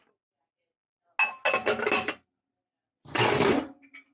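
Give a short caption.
Ceramic casserole dish, its lid and a metal serving spoon clinking and clattering as the dish of beans is handled on an oven rack.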